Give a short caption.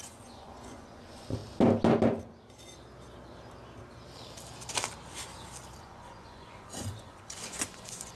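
A plastic scoop digging potting mix out of a plastic basin and pouring it into small clay pots, with several short, louder bursts of scraping and rattling soil and quieter handling sounds between them.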